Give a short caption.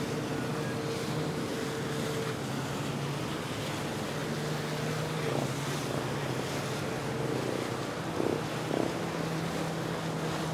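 Yamaha FX High Output WaveRunner engine running at a steady pitch under the hiss of its spray and wash, with wind on the microphone.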